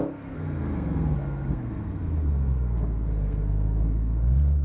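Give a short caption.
BMW 645Ci's V8 engine revved in sharp blips several times.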